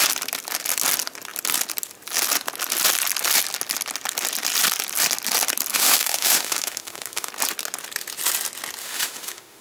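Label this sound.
plastic bag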